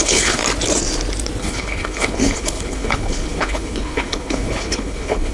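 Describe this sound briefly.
Close-miked eating sounds: wet chewing, smacking and biting on chicken and rice.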